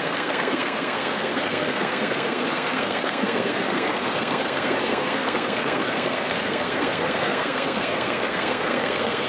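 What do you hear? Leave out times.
A small waterfall: water pouring over a low stone ledge and splashing across rocks below, a steady rushing with no breaks.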